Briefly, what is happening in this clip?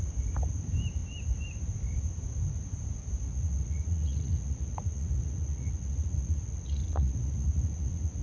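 Outdoor ambience: insects droning steadily at a high pitch over a low wind rumble, with a few short bird chirps and scattered sharp clicks.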